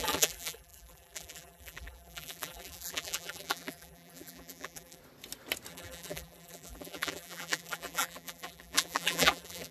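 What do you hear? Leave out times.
Irregular clicks and rattles of hands working the plastic electrical plug off an Audi A4 1.8's coolant temperature sensor, with a few louder clacks scattered through and a couple of brief low rumbles.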